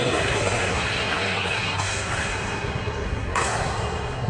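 Volleyball match sounds in a reverberant hall: a steady hubbub of players and onlookers, thin high squeaks in the first second and a half, and a sharp hit about three and a half seconds in.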